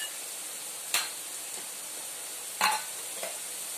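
Onion-tomato masala frying in oil in a steel kadai, a steady sizzle, with two sharp metal clinks from utensils, one about a second in and a louder one near the end.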